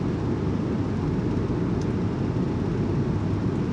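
Jet airliner cabin noise: a steady, even low rumble of engines and airflow.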